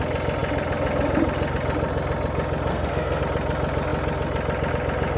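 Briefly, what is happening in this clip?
Farm tractor engine running steadily, its note swelling and dipping and recovering several times as the front-end loader's hydraulics are worked to pull T-posts out of the ground. A few short, sharp knocks come through.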